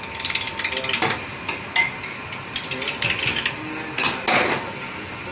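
Glasses and a steel mug clinking and knocking on a stainless-steel counter while teh tarik is being made: a few sharp knocks, the loudest about three-quarters of the way through with a short ring after it.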